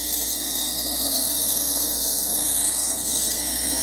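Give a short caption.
Walk-behind concrete floor saw with a diamond blade cutting expansion joints in a fresh concrete slab, its engine running steadily under load with a loud, high hissing whine from the blade in the wet cut.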